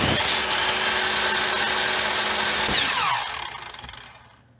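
Electric miter saw starting up with a rising whine, running at speed while its blade cuts a corner off a wooden block, then switched off about three seconds in and winding down with a falling whine.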